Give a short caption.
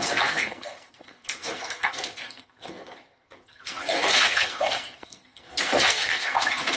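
A cat splashing and scrambling in shallow water in a bathtub after falling in, in several irregular bursts.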